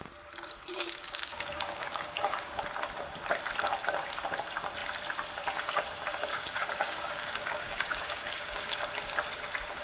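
Potato wedges deep-frying in a pot of hot oil: a dense crackling sizzle that starts about a second in, as the raw wedges go into the oil, and keeps on.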